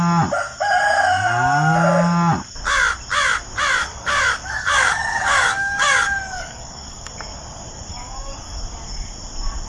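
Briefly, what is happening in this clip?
Farmyard ambience: a rooster crowing several times.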